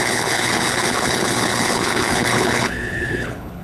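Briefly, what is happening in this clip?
Flux-core wire welding arc from a 90-amp Chicago Electric wire welder, crackling steadily as a bead is laid.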